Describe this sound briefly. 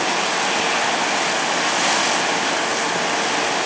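Automatic train-washing machine spraying water and running its tall rotating brushes along the side of a passing train car.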